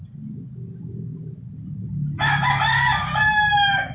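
A rooster crowing once, starting a little past halfway and lasting about a second and a half, its pitch dropping at the end.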